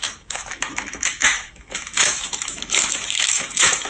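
A trading-card pack wrapper being torn open and crinkled by hand: irregular crackling with a sharp snap about one and a half seconds in.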